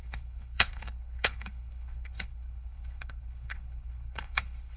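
Clips of a Dell Inspiron 3593's clip-on LCD bezel popping loose as a pry tool works between bezel and screen: a series of sharp clicks like cracking knuckles, the strongest about a second in, again half a second later, and near the end. A steady low hum runs underneath.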